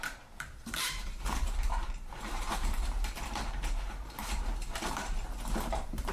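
Irregular clicks, knocks and rubbing as an RC plane's wheeled landing gear is handled and fitted against its upside-down foam fuselage, over a low rumble.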